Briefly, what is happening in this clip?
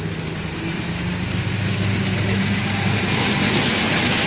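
N scale model trains running.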